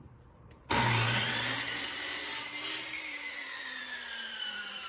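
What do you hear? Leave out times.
A few knocks as a wooden board is set against the fence.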